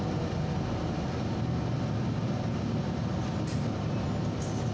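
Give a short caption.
City transit bus heard from inside, at a passenger seat: the engine's low drone changes slowly in pitch as the bus drives, over steady road and tyre noise.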